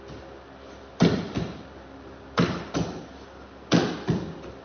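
Three breakfalls onto tatami mats as a partner is thrown over and over. Each fall is a sharp slap and thud followed by a second, smaller hit about a third of a second later.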